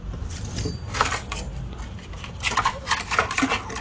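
Spark plug wires and multimeter test leads being handled on a workbench: a scattering of light clicks and rattles, busier in the second half.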